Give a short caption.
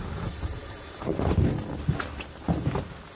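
Cardboard box being cut open with a knife and its bubble wrap handled.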